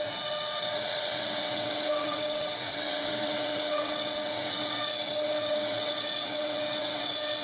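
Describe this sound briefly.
CNC router spindle carving wood.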